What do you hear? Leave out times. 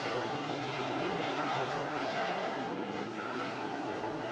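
A field of dirt-track sportsman race cars running at racing speed, their engines loud and continuous as the pack goes around the oval.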